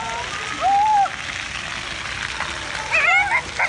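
Splash-pad water spraying and splashing as a steady hiss behind children's voices.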